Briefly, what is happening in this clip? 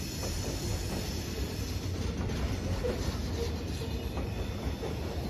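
Loaded coal hopper cars rolling past.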